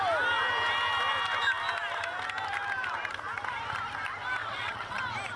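Many young voices shouting and calling over one another on a football field as a play is whistled dead and players regroup, with a steady low hum underneath.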